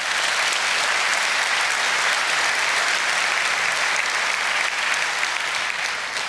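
A large audience applauding: dense clapping that swells at the start, holds steady, and tapers off near the end.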